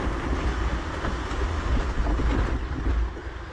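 Mountain bike rolling down a dirt trail: steady wind rumble on the camera microphone over tyre noise on the dirt, with rattling and clicks from the bike over roots and bumps.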